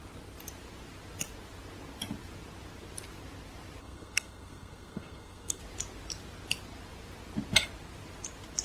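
Small plastic LEGO pieces clicking as they are handled and pressed together: about a dozen short, sharp clicks at uneven intervals, the loudest a close pair about seven and a half seconds in.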